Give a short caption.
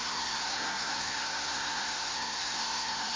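Racing quadcopter's brushless motors and propellers whining loudly.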